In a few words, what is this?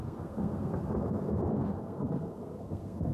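thunder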